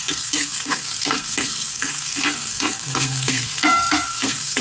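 Chopped garlic and onion sizzling in oil in a frying pan while a metal ladle stirs them, scraping and clicking against the pan several times a second. Near four seconds in, one strike of the ladle rings briefly.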